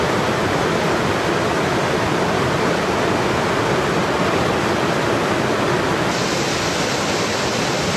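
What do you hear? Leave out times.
Steady, loud rush of a tall waterfall crashing down onto rocks and churning white water.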